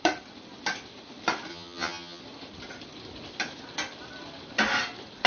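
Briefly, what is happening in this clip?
Kottu roti being chopped on a hot flat-top griddle with two metal blades: rapid, rhythmic clanging strikes in quick bursts, metal ringing on metal, over a steady sizzle.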